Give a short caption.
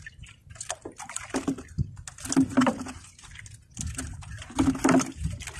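Crabs being handled and pulled from a nylon mesh net trap: scattered small clicks and rustles of netting and shell.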